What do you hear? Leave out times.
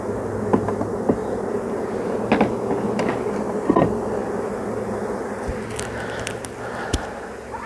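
Steady buzzing of a large mass of honey bees, an artificial swarm crawling up a sheet into a hive box. Scattered sharp wooden knocks and clicks from hive frames and boxes being handled sit over the hum.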